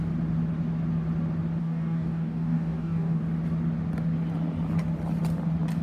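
A steady low mechanical hum holding one pitch, with a few light clicks and knocks in the second half as the phone camera is handled.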